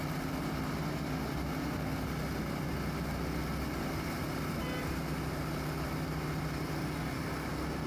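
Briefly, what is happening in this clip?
Heavy diesel engine running steadily at constant speed, a low, even drone.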